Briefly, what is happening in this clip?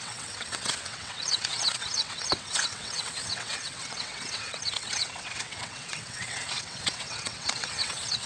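Sheep grazing, heard as faint scattered clicks and tearing of grass being cropped. Over it come several runs of high, rapid chirping that start and stop.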